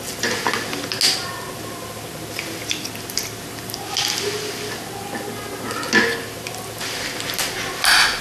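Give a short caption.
Clear dish soap slime being squeezed, stretched and pressed by hand, giving wet sticky clicks and pops.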